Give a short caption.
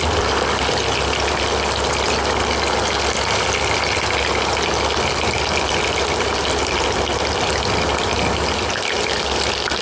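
Meatballs frying in sunflower oil in a non-stick pan.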